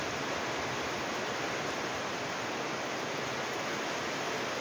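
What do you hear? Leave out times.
Heavy rain pouring down steadily, a loud, even hiss with no breaks.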